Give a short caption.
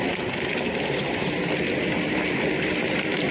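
Steady wind rush and road noise from riding, buffeting the microphone.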